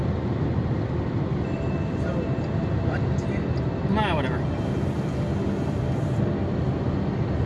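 Steady road and engine noise inside a car's cabin while it drives at highway speed. A brief voice is heard about halfway through.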